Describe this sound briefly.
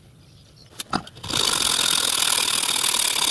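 Fast-forwarded bench metalworking on aluminium sheet: scattered light clicks and taps of the metal and tools being handled.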